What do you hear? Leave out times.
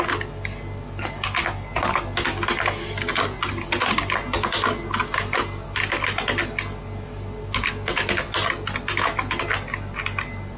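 Computer keyboard typing.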